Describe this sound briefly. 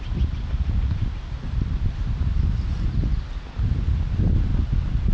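Wind buffeting the microphone as it moves outdoors: a gusty low rumble that rises and falls in uneven swells.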